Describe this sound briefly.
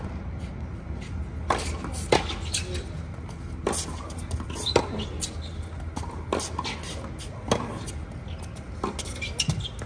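Tennis rally on a hard court.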